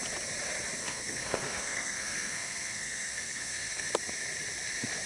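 Steady, high-pitched insect chorus of a tropical forest, a constant shrill hiss, with a single faint click about four seconds in.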